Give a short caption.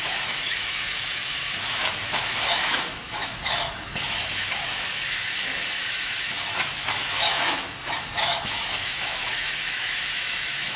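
Automated pick-and-place packing line running: a steady machine hiss.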